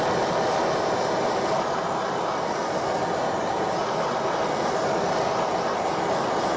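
Hand-held gas torch burning with a loud, steady hissing rush of flame, played over a clay plate to dry a brushed-on coat of black slip.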